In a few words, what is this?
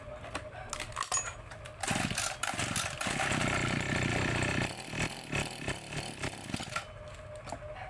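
hand tools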